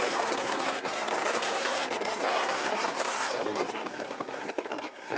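Storm-force wind buffeting the camera microphone: a loud, dense crackling rush that turns gustier and more broken up near the end.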